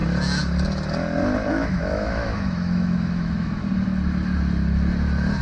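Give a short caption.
Dirt bike engine running under way, rising and falling in pitch with the throttle in two spells.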